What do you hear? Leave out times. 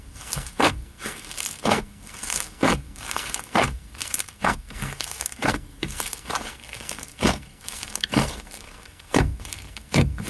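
Inflated clay slime being squished and stretched by hand, giving a dense run of sharp little pops and crackling sizzles from its air pockets.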